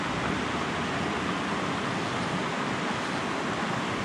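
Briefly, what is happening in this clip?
Steady rushing of a small creek's flowing water over a riffle.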